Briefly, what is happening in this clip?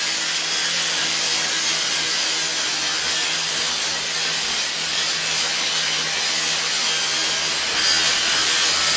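Gas-powered Stihl rotary cut-off saw cutting through the sheet-metal panels of a garage door, a loud steady high grinding hiss over the running engine.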